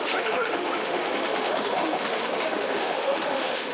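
Indistinct background voices over a steady din of clatter and clicks.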